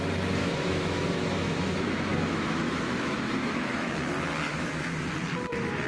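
A full gate of motocross dirt bikes revving hard and accelerating off the start line together, the pack passing close by. The sound changes abruptly near the end.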